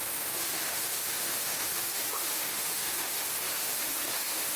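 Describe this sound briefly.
Steady rain falling on leafy shrubs: an even hiss of drops, with a few louder single drops hitting close by.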